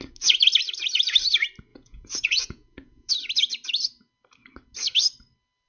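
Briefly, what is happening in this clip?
Birds chirping and calling in short bursts: many quick high chirps.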